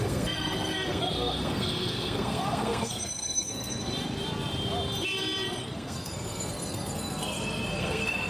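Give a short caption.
Night street traffic: motorbike and vehicle horns honking again and again.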